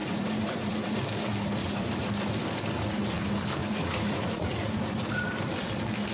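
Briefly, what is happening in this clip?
Thick tomato sauce simmering and sizzling steadily in a frying pan, with a few light knocks of a wooden spatula against the pan as fried tilapia are turned in the sauce.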